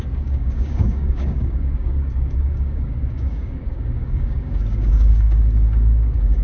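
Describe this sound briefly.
Jeep Wrangler Rubicon's engine running at low speed on a dirt trail, with a steady low rumble from the drivetrain and tyres.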